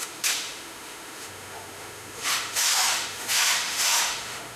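Hand work inside a steel concrete mixer drum: a sharp click about half a second in, then four short scraping noises close together near the middle.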